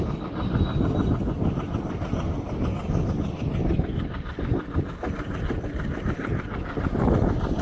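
Passenger train coaches running at speed, heard from an open coach doorway: a steady rumble of wheels on the rails with a clickety-clack over the rail joints.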